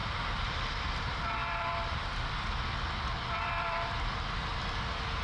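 HO scale model locomotive's DCC sound decoder sounding a multi-note air horn in two short blasts, about two seconds apart, over a steady background rumble and hiss.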